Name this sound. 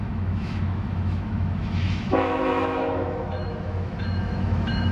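freight train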